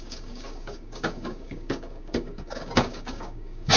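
Hands handling cardboard card boxes and loose plastic wrapping: scattered rustles and light taps, then a sharper knock near the end as a box is set down.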